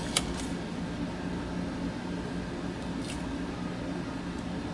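A paper sticker being peeled and pressed onto a planner page: a sharp click about half a second in and a faint brush of paper about three seconds in, over a steady low hum.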